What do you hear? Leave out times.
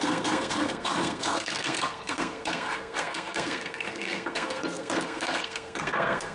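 Corded drill with a hole saw cutting a hole through a fiberglass sailboat cockpit wall, running in a few runs with its pitch shifting between them.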